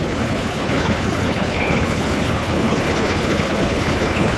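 Truck engine running steadily with a low rumble, typical of a truck-mounted crane's engine powering its hydraulics while it hoists a heavy load, with street noise around it.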